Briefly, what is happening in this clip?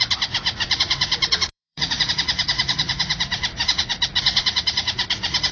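Oriental dollarbird (tengkek buto) calling in a fast, unbroken run of repeated notes.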